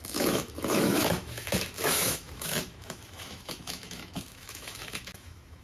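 Cardboard shipping box being opened by hand: a run of loud rustling and tearing over the first three seconds as the flaps are pulled apart, then quieter scattered rustles.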